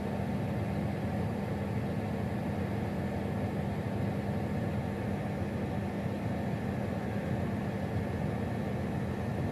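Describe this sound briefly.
Farm tractor's diesel engine running steadily as the tractor drives across the field, heard from the driver's seat as an even, unbroken low drone.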